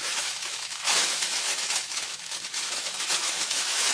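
Clear plastic packaging crinkling as it is handled and pulled open, loudest in a burst about a second in.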